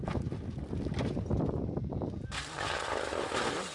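Rally car leaving the road at speed and crashing across rough ground among tree stumps: engine noise broken by knocks and thuds, then a broad rushing noise from about halfway in as the car tips onto its side.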